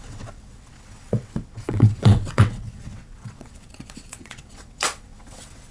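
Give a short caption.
Handling of an e-ink tablet and its magnetic folio cover as the cover is fitted on.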